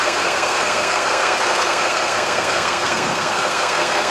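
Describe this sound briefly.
Scania fire engine's diesel engine idling steadily.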